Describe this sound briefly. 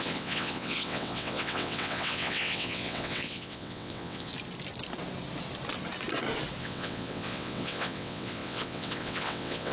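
Food-preparation sounds: scattered knocks and clinks of utensils and containers over a steady low hum.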